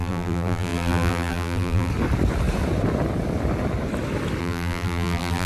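Small sea waves washing onto a sandy beach, with wind buffeting the microphone. Near the end a wave breaks and rushes up the sand, swelling louder.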